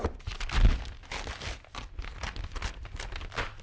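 Paper and card mail packaging being torn open and crinkled: a run of rustling and tearing from a manila envelope and box mailers, with a heavy thump a little under a second in.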